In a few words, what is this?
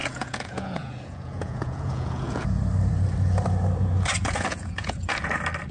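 skateboard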